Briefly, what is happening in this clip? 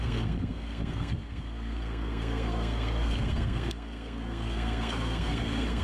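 Boat motor running steadily while the boat is under way, with water rushing along the hull and wind buffeting the microphone.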